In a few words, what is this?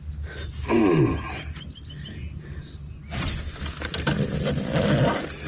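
man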